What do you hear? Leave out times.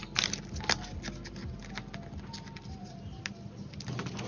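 Thin plastic card sleeves rustling and crinkling as photocards are slid in and out of them by hand, with many light clicks and taps as the sleeves and cards are handled and set down.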